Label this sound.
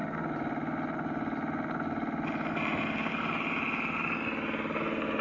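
gramophone motor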